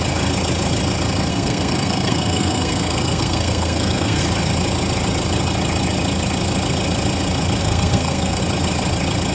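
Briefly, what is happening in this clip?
Toyota 1KZ-TE 3.0-litre four-cylinder turbodiesel idling steadily close to the tailpipe, shortly after a cold start.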